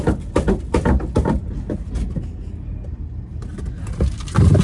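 A cardboard box and its packaging being handled at close range: a quick run of sharp rustles and clicks over the first couple of seconds, then muffled low rubbing and knocking near the end as the box brushes against the recording phone.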